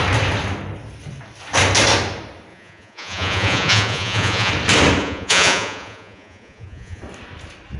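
Aluminium-framed cabinet doors being worked open and shut. There are two long runs of sliding, rattling noise, each ending in sharp knocks as a door closes: one knock about one and a half seconds in, and a double knock a little past halfway.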